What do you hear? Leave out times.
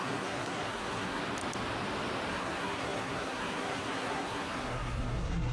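Shallow stream flowing over pebbles, a steady rushing of water.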